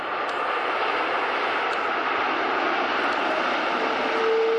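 Airbus A330 jet airliner touching down and rolling out: steady jet engine noise that grows slightly louder through the rollout. A steady whine comes in about four seconds in.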